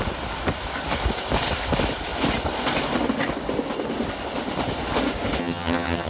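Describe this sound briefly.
Passenger train coach running at speed, heard from its window: a steady rush of wind and rolling noise. Over it runs the rapid clickety-clack of the wheels over the rail joints.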